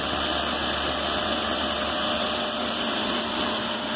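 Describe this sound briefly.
Rotorway JetExec's turbine engine running steadily on a ground test.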